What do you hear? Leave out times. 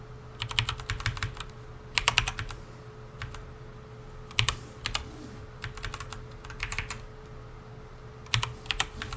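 Computer keyboard typing.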